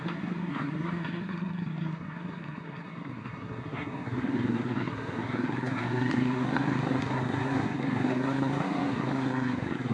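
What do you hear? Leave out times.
ATV engine running under way, its pitch stepping up and down as the throttle and speed change, with a couple of easier, quieter stretches.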